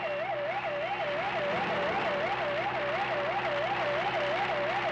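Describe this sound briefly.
Police siren wailing in a fast warble with a vehicle engine under it, growing louder as it approaches.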